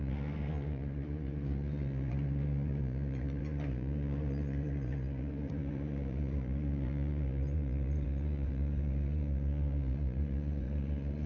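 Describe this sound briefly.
A machine running steadily, giving an even low hum that holds without rising or falling.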